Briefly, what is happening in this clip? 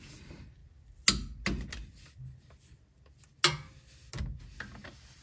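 Torque wrench and socket on the differential cover bolts of a Dana M60 front axle, the bolts being brought to 30 foot-pounds.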